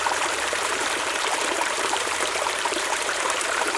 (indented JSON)
{
  "title": "Water Stream between H011 &, Hong Kong Trail Section, The Peak, Hong Kong - Water Stream between H011 & H012",
  "date": "2018-12-21 12:30:00",
  "description": "A water stream with a wooden bride located between H011 and H012, running towards Pok Fu Lam Reservoir. You can hear the clear water running sound from the close miked recording.\n位於標距柱H011和H012中間流向薄扶林水塘的石澗，有一座小木橋。你可以聽到近距錄音下清晰的流水聲。\n#Water, #Stream, #Bird, #Plane",
  "latitude": "22.27",
  "longitude": "114.14",
  "altitude": "252",
  "timezone": "Asia/Hong_Kong"
}